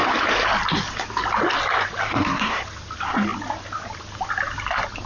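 Soft, irregular splashing and lapping of pool water from a child's swimming strokes, a little fuller in the first second, then scattered small splashes.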